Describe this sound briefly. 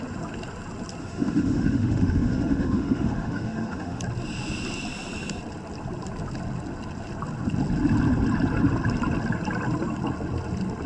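Scuba diver breathing through a regulator, heard underwater.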